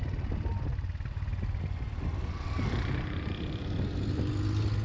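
Suzuki GS150 SE motorcycle's single-cylinder four-stroke engine running while the bike rolls down a steep road, with wind rumble on the microphone. About three seconds in, the noise of a small car passing close by swells and then fades.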